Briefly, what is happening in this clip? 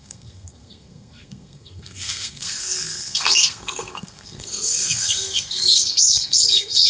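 Beaten eggs sizzling in a hot frying pan over a crackling wood fire.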